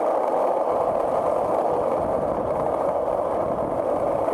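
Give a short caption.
Skateboard wheels rolling steadily over rough asphalt, giving a continuous grinding rumble.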